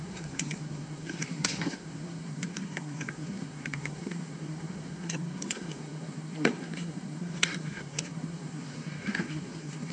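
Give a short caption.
Scattered small clicks and scrapes of needle-nose pliers and a stripped wire being worked against a jack terminal in an aluminium pedal enclosure, the wire being wrapped on for a mechanical connection.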